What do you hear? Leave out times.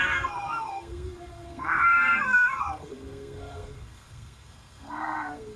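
Cats yowling at each other in a face-off: long, drawn-out, wavering wails, about a dozen of them one after another with short pauses between, the typical caterwauling of a territorial standoff between two cats.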